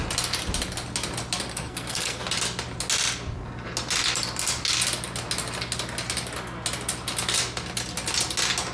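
Balls dropping through a Turing Tumble marble computer: a quick, irregular run of plastic clicks and clacks as they hit the ramps and flip the bits, with a brief lull about three seconds in.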